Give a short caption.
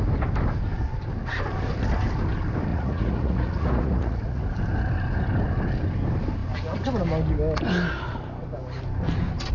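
Steady wind noise buffeting the microphone, a constant low rumble, over the wash of choppy sea water.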